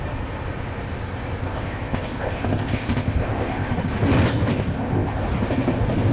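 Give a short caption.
Double-decker express train running at speed: a steady rumble and clatter of the wheels on the track.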